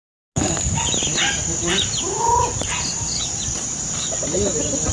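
Chickens clucking in short calls after a brief silence at the start, over a steady high-pitched insect drone.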